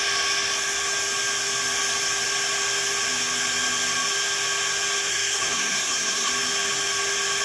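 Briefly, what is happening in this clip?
DMC2 desktop CNC mill's spindle running with a steady high whine while a pointed engraving tool engraves lettering into 6061-T6 aluminum, dry, without coolant.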